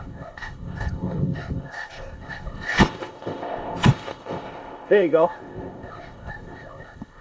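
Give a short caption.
A flock of geese honking overhead, many calls overlapping.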